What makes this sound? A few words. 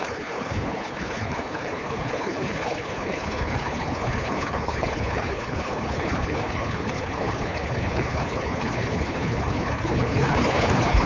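river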